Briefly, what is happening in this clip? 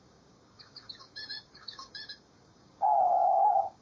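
Diamond dove cooing.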